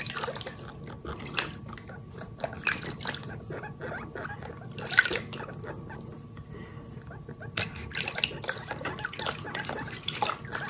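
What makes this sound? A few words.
guinea pig bath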